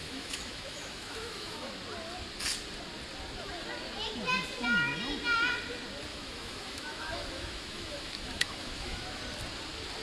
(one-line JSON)
{"title": "Rabbijn Maarsenplein, Den Haag, Nederland - Kids playing", "date": "2015-08-06 14:20:00", "description": "Kids playing on the Rabbijn Maarsenplein. A slightly windy recording but I thought it was nice anyway. The background 'white noise' are the leaves of the plane trees standing there.\nBinaural recording.", "latitude": "52.08", "longitude": "4.31", "altitude": "5", "timezone": "Europe/Amsterdam"}